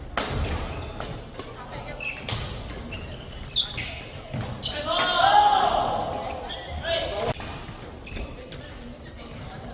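Echoing badminton-hall sound: short sharp knocks of rackets hitting shuttlecocks and shoes on the wooden court from several games, with players' voices. The loudest stretch comes about five and a half seconds in.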